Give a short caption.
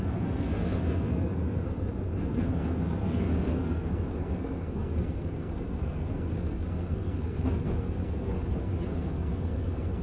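LM-99AVN tram in motion, heard from inside the car: a steady rumble of wheels on rails and running gear, with a low hum under it.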